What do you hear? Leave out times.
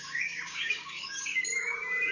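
Many caged songbirds singing at once: a dense overlapping mix of short chirps, trills and sweeping whistled notes, with no break.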